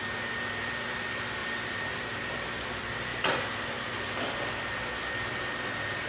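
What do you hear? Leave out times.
Steady machine hum and hiss with a thin high whine.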